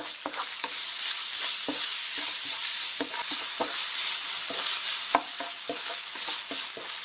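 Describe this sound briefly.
Minced pork sizzling in hot oil in a nonstick frying pan.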